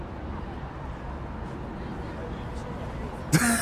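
Steady low outdoor background noise, then about three and a half seconds in a sudden, short vocal outburst from one of the men.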